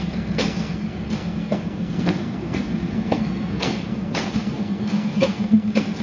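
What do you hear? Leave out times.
Diesel passenger train rolling along a station platform: wheels clicking and knocking irregularly over the rail joints above a steady low hum.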